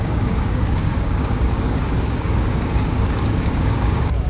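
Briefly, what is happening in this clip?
Outdoor field sound of a steady low rumble.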